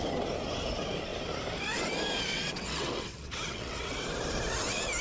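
RC4WD Miller Motorsports Rock Racer, a brushless electric RC rock racer, driving over asphalt: a steady rush of tyre and drivetrain noise, with the motor's whine rising and wavering in pitch twice as the throttle is worked, about two and five seconds in.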